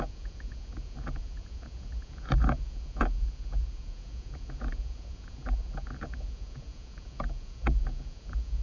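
Muffled underwater sound picked up through a submerged camera housing: a steady low rumble of water with scattered sharp clicks and knocks, the loudest knock about seven and a half seconds in.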